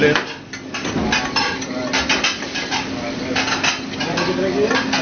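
Busy restaurant kitchen at work: repeated clinks and clatter of plates, pans and utensils over a steady hum and a hiss like frying.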